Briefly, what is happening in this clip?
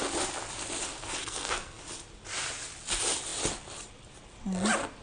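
Rustling and scraping as a cowhide leather handbag is opened and handled and its stuffing is pushed inside to hold its shape, coming in a string of short irregular bursts.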